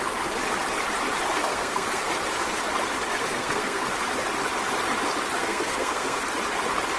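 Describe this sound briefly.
Running water rushing steadily, as from a waterfall: an even, unbroken hiss with little deep rumble.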